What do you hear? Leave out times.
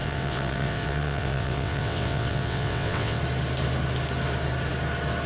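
Sheet-metal roll-forming machine running with a steady hum as a metal sheet is fed through its rollers, with a few sharp clanks from the sheet.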